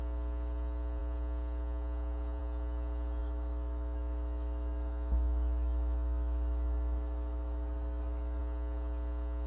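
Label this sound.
mains hum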